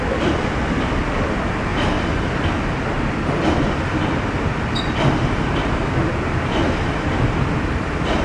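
The 1946 Rankin & Blackmore triple-expansion steam engine of the paddle steamer Waverley running under way, heard from its engine room. It makes a steady mechanical clatter, with sharp clicks every second or two.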